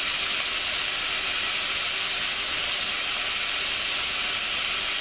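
Pork loin, carrot and onion sizzling in oil in a pot: a steady, even hiss.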